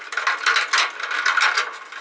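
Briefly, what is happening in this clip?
Small metal parts and hand tools clinking and rattling as turn-signal and running-light housings and their screws are fitted into the front lip of a truck hood. The clatter comes in scattered clicks.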